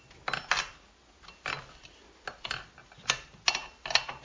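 Scattered metallic clicks and taps of a hand tool working at a chainsaw's clutch, about seven at uneven intervals.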